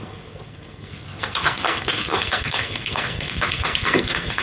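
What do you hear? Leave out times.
Hands rubbing and squeezing thick soapy foam lather over a man's face and head, giving a wet crackling squish.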